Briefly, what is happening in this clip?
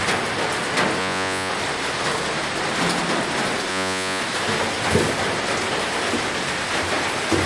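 Steady rain falling, with a few soft knocks.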